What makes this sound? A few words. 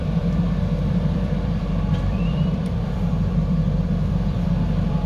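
backhoe loader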